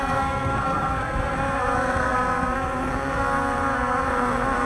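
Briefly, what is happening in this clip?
Walkera Scout X4 quadcopter's motors and propellers in flight, a steady multi-toned hum picked up by its onboard camera, with wind rumble on the microphone. The hum wavers slightly in pitch now and then as the drone holds and adjusts its position.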